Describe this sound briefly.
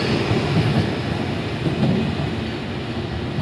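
CPTM Série 8500 electric multiple unit pulling away.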